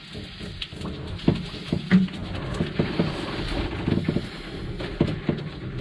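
Irregular soft taps, rubbing and dabbing as gloved hands and a small roller work epoxy-wet fibreglass cloth down onto a panel, with a couple of sharper knocks about one and a half seconds in.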